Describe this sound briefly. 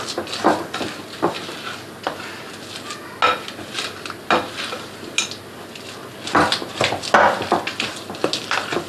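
A utensil stirring in a bowl, knocking and scraping against it in irregular clicks as vanilla ice cream is mixed with crushed cookies and nuts.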